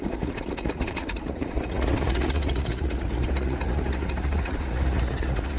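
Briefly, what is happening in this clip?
Downhill mountain bike rolling down a gravel track: tyres crunching over loose stones.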